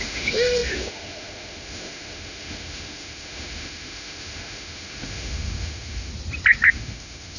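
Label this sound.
bird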